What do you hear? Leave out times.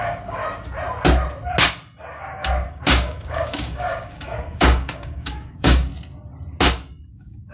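Knife chopping through roasted pork head on a hard surface.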